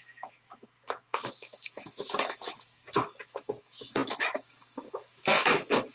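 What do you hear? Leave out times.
Trading-card box and its packaging being handled and opened.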